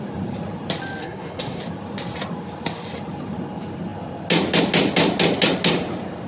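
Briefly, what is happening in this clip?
A hammer striking the steel frame of a welded wire-mesh cage.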